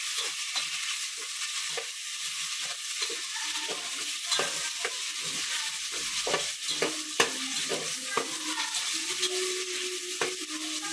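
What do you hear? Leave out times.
Onions and chopped tomatoes sizzling in hot oil in a metal pot, with a steady frying hiss. A metal spatula scrapes and taps against the pot again and again as the mixture is stirred.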